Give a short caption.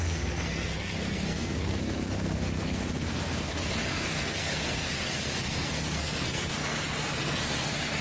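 Heavy rain hissing steadily, mixed with passing road traffic: engines and tyres on the wet road.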